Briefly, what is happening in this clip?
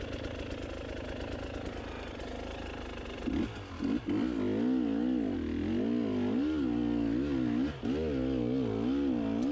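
KTM 300 XC-W dirt bike's two-stroke single-cylinder engine running at a steady low speed.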